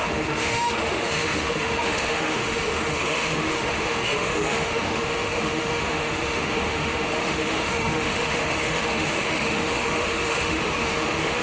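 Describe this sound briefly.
Open freight wagons of a long train rolling steadily past: a continuous rumble and hiss of steel wheels on rail with a steady hum.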